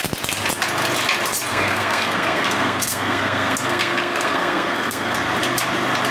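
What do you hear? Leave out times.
Twin-shaft shredder running with a steady motor hum.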